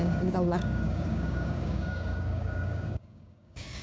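Steady engine and road noise from a wheel loader driving along a dirt road with a truck behind it, cutting off abruptly about three seconds in.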